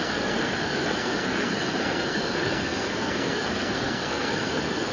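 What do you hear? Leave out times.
Water rushing steadily over a low-head dam spillway into the river below.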